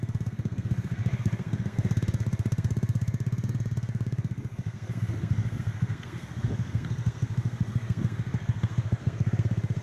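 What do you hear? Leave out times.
Motorcycle engine running steadily while riding over a rough dirt and gravel road, with frequent knocks and rattles from the bumpy surface.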